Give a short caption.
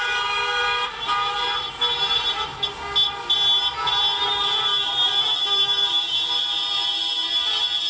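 Many car horns honking at once in a celebratory car parade, a dense chorus of overlapping steady horn tones held almost without a break.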